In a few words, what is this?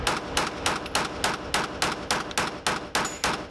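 pistol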